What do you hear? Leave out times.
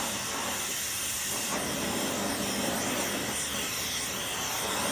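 Oxy-fuel torch flame hissing steadily while brazing a cracked cast-iron wheel, the iron heated enough to take the brazing rod.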